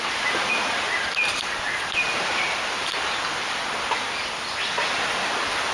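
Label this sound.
outdoor ambience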